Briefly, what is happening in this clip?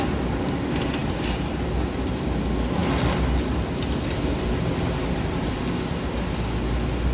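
Steady low rumble of a demolition excavator's diesel engine, with scattered short cracks and clatters of concrete and debris.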